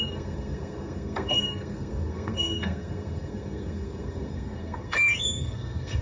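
LG front-loading washing machine control panel beeping as its buttons are pressed: three short identical beeps with soft button clicks, then, about five seconds in, a louder click and a quick two-note beep stepping up in pitch as the start button is pressed.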